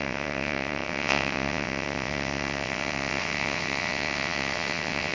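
Truck-mounted crane's engine running steadily while it holds a steel truss on its slings. Two brief sharp knocks sound, one a little under one and a half seconds in and one near the end.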